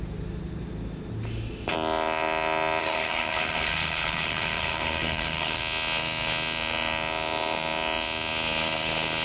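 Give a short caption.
TIG welding arc on the Ford transmission's aluminium case, a steady buzzing hum.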